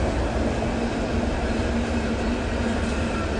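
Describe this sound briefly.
CSX freight train's cars rolling past: a steady loud rumble and clatter of steel wheels over the rail joints, with a faint high wheel squeal now and then.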